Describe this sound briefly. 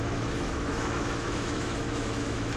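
Engine and road noise of a moving vehicle: a steady drone with a wide rushing haze over it.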